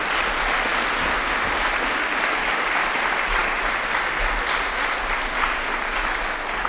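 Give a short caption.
Audience applauding steadily in a concert hall for the string quartet coming on stage.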